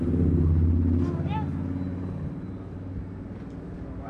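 A motor vehicle engine running close by, loudest about a second in and then fading away, with faint voices over it.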